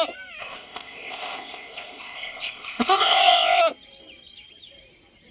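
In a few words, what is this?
goat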